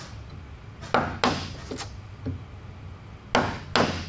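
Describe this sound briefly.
Wide chisel working the edge of a cypress tabletop: repeated sharp taps and cracks as it is driven into the wood and levered over to split off small chips. The sounds come in clusters with short pauses.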